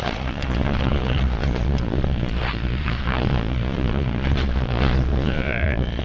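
Heavy wind buffeting on the microphone of a moving rider, a continuous low rumble. Near the end a brief wavering, higher-pitched sound rises over it.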